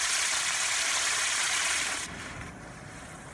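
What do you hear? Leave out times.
Standard Fireworks whizz wheel burning, its spinning drivers giving a loud, steady hiss.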